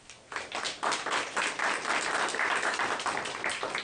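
Audience applauding. The clapping breaks out about half a second in and begins to die away near the end.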